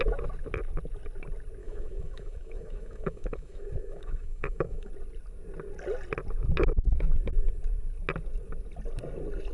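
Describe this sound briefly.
Muffled underwater water noise from a camera held beneath the surface.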